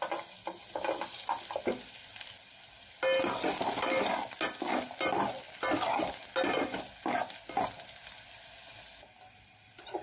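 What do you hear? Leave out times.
Chopped garlic and black pepper sizzling in hot oil in an electric rice cooker pot, stirred and scraped against the pot with a coconut-shell spoon.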